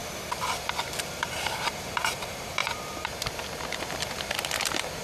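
Ingredients going into a pot of boiling radish broth: a scatter of short clicks, taps and rustles from about a half to four and a half seconds in, over a steady hiss.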